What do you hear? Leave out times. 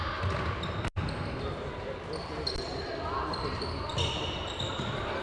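Players running on a wooden sports-hall court: sneakers squeaking in short high chirps and footsteps, with players' voices calling out in the echoing hall.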